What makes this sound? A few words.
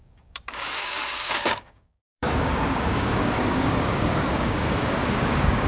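traffic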